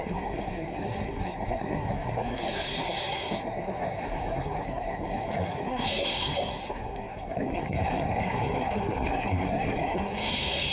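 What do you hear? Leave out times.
Underwater sound of scuba diving: a steady muffled rush of water and rising bubbles, broken by five short hisses of breath through a scuba regulator.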